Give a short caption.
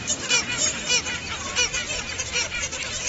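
Black skimmers calling across a nesting colony.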